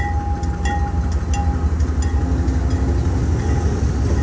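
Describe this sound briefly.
Six-axle diesel freight locomotives sounding a multi-chime air horn for a grade crossing: a long blast, a short one and another long one, over the steady low drone of the diesel engines. A crossing bell dings evenly throughout. After the last blast the engine sound grows louder as the locomotives draw close.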